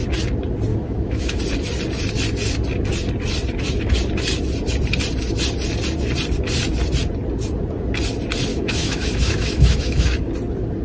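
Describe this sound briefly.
Paintbrush scrubbing across paper in many short, irregular strokes as acrylic paint is brushed on, over a faint low hum.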